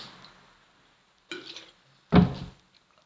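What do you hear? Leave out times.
A young man coughing in short, separate fits, several in a row with pauses between.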